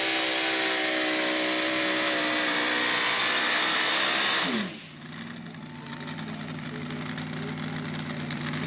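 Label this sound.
tractor engine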